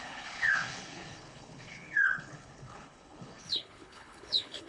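Birds chirping: four short, downward-sliding chirps, two lower ones in the first half and two higher-pitched ones near the end.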